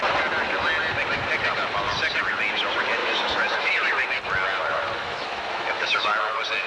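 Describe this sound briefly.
Sikorsky H-3 'Jolly Green Giant' helicopter flying low and hovering, a loud, steady rotor and turbine noise, with indistinct voices under it.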